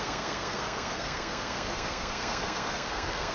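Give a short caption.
Steady rush of flowing river water.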